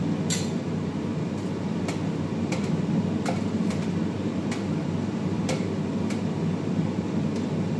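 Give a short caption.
Metal skimmer clinking against the rim of a pot while fritters are lifted out of frying oil: a scatter of sharp metallic clinks.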